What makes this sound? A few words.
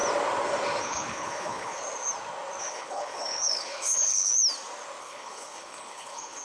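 bird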